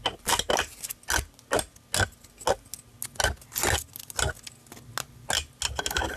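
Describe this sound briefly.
Irregular sharp clicks and ticks of a steel AR-15 magazine spring and a green plastic part knocking together as they are handled and a small hook is worked into place.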